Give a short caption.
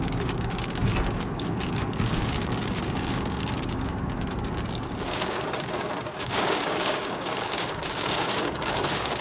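Heavy thunderstorm rain drumming on a car's roof and windows, heard from inside the car.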